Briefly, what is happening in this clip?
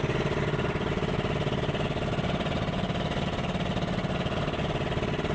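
Engine of a small motorized outrigger boat (a lansa) running at a steady, even drone as the boat travels under way.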